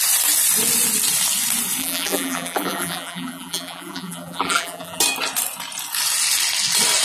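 Sliced onions sizzling in oil in a cast-iron kadhai, stirred and turned with a metal spatula that scrapes against the pan; the onions are being sautéed until soft and orange. The sizzle drops off around the middle with a couple of sharp scrapes, then grows louder again as stirring resumes near the end.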